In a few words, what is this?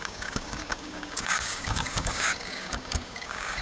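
keyboard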